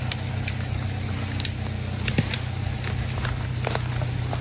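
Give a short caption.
An engine idling steadily.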